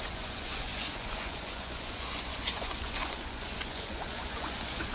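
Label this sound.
rustling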